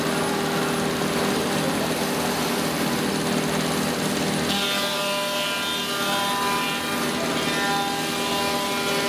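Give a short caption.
CNC router spindle cutting into a wooden panel: steady loud machining noise with a held whine.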